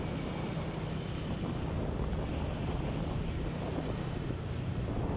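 Steady running noise of a moving road vehicle, a constant engine hum under road rumble, with some wind noise on the microphone.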